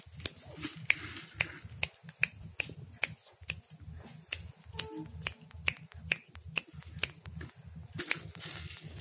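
Rapid, irregular sharp clicks and taps, about three or four a second, from a clear plastic bottle and puffed rice being handled: grains dropping into and rattling against the plastic, with a little rustling of loose grains.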